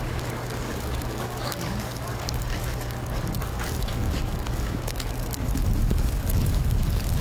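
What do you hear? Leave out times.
Outdoor ambience picked up by an open microphone.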